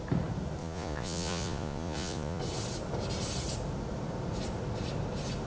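A marker signing a poster: about seven short, scratchy pen strokes starting about a second in.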